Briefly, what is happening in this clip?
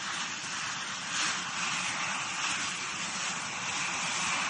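Jetpack's small jet engines running with a loud, steady rushing noise during a low hover flight.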